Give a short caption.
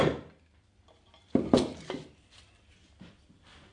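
A hand plane cutting across a partially air-dried Atlantic cedar board in quick, short strokes, scraping off shavings to bring the board down to thickness.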